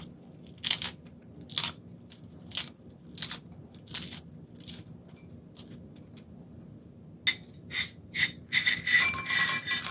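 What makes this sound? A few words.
food preparation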